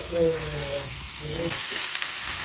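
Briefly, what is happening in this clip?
Soft squelching clicks of gloved hands pressing raw ground beef flat on a wooden board.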